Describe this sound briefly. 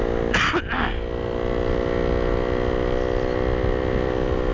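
Honda Sonic 150R's single-cylinder four-stroke engine running at a steady pitch while cruising at about 80 km/h, heard from the rider's position with wind and road noise.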